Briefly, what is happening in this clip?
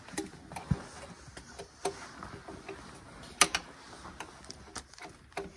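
Hand wrench tightening the one-inch hub bolts on a Farmall Super M-TA's rear wheel.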